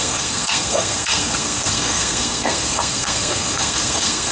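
A few faint, light clicks and taps at uneven intervals: small handling noises of chopsticks and tableware while a lettuce-and-perilla-leaf wrap is put together at the table.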